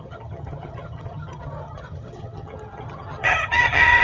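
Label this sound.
rooster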